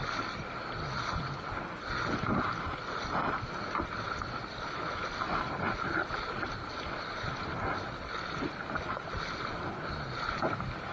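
Shallow river water sloshing and rippling around the legs of someone wading, with light wind on the microphone.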